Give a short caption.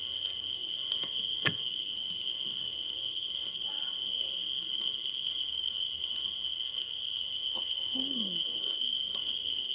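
Crickets trilling steadily at one high pitch, with a few sharp clicks of a spoon and fork against a plate.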